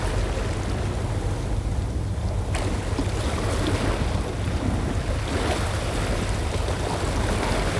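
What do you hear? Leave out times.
Small waves washing against the shore rocks, rising and falling in slow swells, with wind rumbling on the microphone. A few brief sharp clicks stand out.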